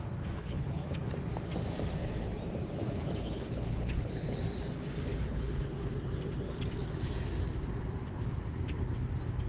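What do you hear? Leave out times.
Steady low rumble of distant road traffic, with a few faint, short high clicks and chirps scattered through it.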